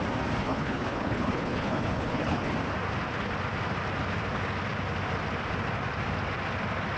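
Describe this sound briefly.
John Deere combine running as it harvests standing corn.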